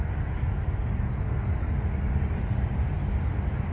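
Steady low rumble of distant road traffic, with no single event standing out.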